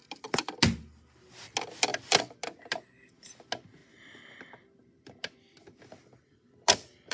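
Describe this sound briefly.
Toy washing machine being handled: scattered plastic clicks and rattles from its door and parts, with the beads inside rattling.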